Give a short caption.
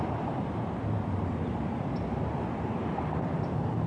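Steady outdoor background noise: a low rumble with no clear source, with faint short high ticks now and then.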